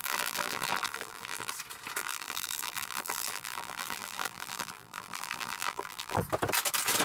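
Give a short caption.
Vinyl tractor-cab cover rustling as it is worked over the frame, with rasping rips of Velcro strips being pulled apart and pressed together.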